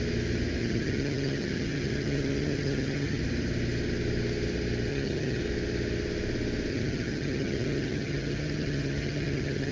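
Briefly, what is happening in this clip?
Steady drone of a Nord Noratlas transport's twin Bristol Hercules radial engines, heard from inside the cabin.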